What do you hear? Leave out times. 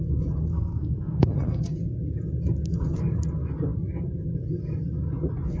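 Steady low rumble of a passenger train running along the track, heard from inside the carriage.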